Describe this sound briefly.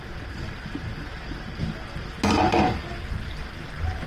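Chicken wings sizzling in oil in a frying pan as a silicone spatula moves them.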